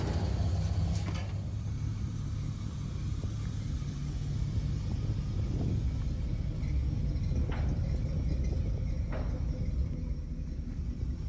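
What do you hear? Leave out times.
A vehicle engine idling: a steady, loud, low rumble, with a few brief knocks or rustles over it.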